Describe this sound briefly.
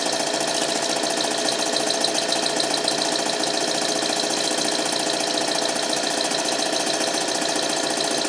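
Super 8 film projector running steadily, its motor whirring and the film transport clattering without a break.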